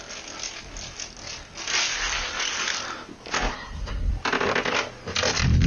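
Plastic bag crinkling as it is folded and handled around a block of cheese, then footsteps and a few low thumps.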